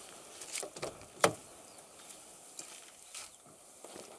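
A car door being opened, with one sharp click of the handle and latch about one and a half seconds in. Smaller clicks and rustling follow as someone climbs into the driver's seat.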